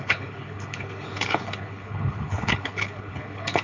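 A handful of light clicks and taps from small parts and hand tools being handled on an amplifier chassis during reassembly, over a steady low hum.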